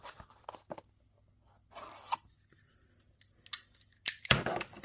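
Knife cutting into a small cardboard blind box: short scrapes and clicks, with a louder stretch of cardboard noise near the end.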